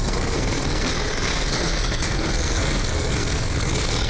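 Loud, steady rushing noise with a deep rumble underneath, heard from a ship's open deck as another ship moves close alongside; no single knock or impact stands out.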